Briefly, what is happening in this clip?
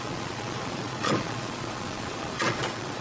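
Combination wheels of a SnapSafe lock box's three-digit lock clicking faintly as they are thumbed round one notch at a time to set a new code. There are about six short clicks, irregularly spaced.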